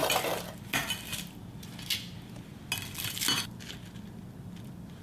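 A few light knocks and clinks of a ceramic serving plate on a granite countertop as doughnuts are handled on it. The two clearest come about half a second in and a little past the middle.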